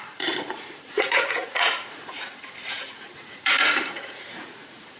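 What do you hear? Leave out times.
Small screwdriver working screws out of the plastic case of a Beaver mechanical adding machine: scattered light clicks and taps.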